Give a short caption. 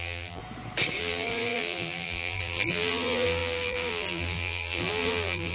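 Homemade mixer grinder's electric motor run in several short pulses, its pitch rising and falling with each.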